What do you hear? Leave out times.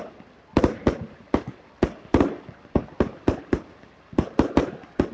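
Fireworks display.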